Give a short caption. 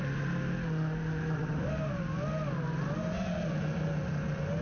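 EMAX Hawk 5 FPV quadcopter's brushless motors and propellers whining close to the onboard camera, their pitch rising and falling constantly with the throttle as it flies.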